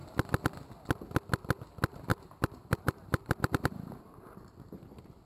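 Paintball markers firing in rapid, uneven volleys of sharp pops, several shots a second, thinning out about four seconds in.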